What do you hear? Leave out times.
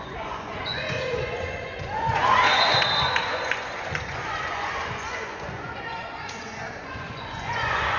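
Volleyball game sounds in an echoing gymnasium: the ball is struck sharply during a rally, with shouting and voices from players and spectators rising in swells.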